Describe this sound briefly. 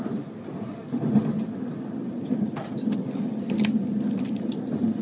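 Steady running rumble of a moving train heard from inside the passenger car.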